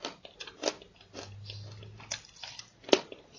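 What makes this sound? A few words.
chewing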